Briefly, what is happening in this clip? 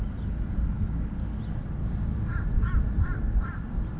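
A crow cawing in three runs of quickly repeated calls.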